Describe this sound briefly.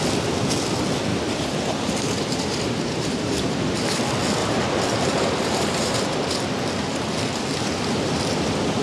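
Aluminium foil crinkling and rustling continuously as it is folded and pressed down around a fish parcel.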